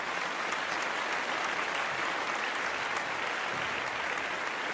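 Recorded applause: many hands clapping in a steady, dense patter.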